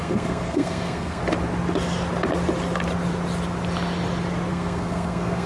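A steady low hum over a low rumble, with a few light clicks and knocks in the first half.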